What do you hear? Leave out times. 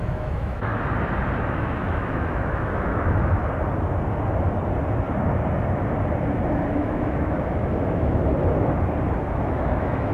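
Jet airliner engines running steadily.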